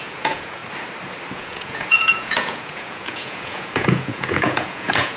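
A glass bowl and plastic spatula knocking and clinking against a plastic blender jug as sugar is scraped in, with scattered short knocks and one brief ringing clink about two seconds in.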